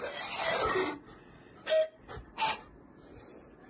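Zampoña (Andean panpipe) blown with a lot of breath: a breathy run down the pipes from high to low, then two short, sharp notes a little under a second apart, the first the loudest.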